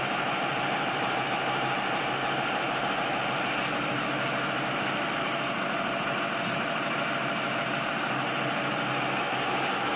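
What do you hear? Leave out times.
XY-OQ-7000A automatic napkin tissue folding machine running steadily: a continuous mechanical noise from its rollers and folding mechanism, with a faint hum and no breaks.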